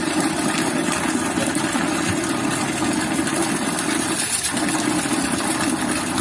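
Water pump motor running steadily while water pours from a standpipe and splashes below.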